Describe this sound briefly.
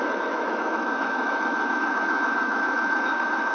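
Model train running along its track, picked up by a camera riding in the train: a steady mechanical whir of the small motor and wheels on the rails, with a constant high whine.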